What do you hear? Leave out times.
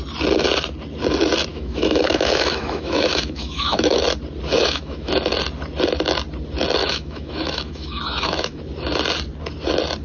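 Close-miked crunching and chewing of hard charcoal: sharp crunches as pieces are bitten off.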